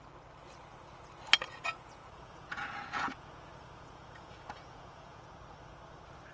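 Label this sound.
knife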